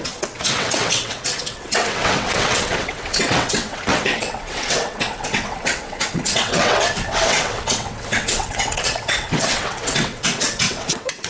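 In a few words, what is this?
knife chopping coconut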